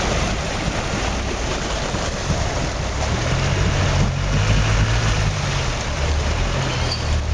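Land Rover Discovery wading through a deep muddy puddle: a steady wash of splashing, sloshing water over its engine pulling at low revs, the revs rising and falling a few times.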